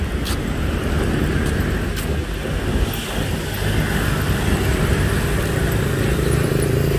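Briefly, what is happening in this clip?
Street traffic.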